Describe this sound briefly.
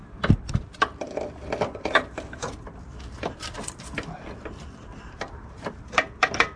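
Irregular clicks, knocks and scraping of braided steel oil lines and their metal fittings being handled and fed through the engine bay.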